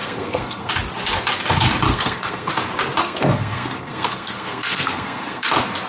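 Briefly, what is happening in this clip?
Handling noises: irregular clicks, taps and rustling of paper and plastic as a carded figure in its blister is handled and a household iron is set down and pushed over a sheet of paper to flatten the card's edge.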